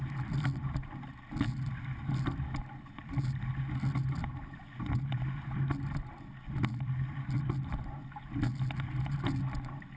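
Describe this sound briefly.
Water rushing along the hull of a pair-oared rowing shell under way.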